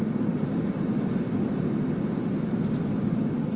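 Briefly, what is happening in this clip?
Airbus A380-841 cabin noise while climbing out after take-off.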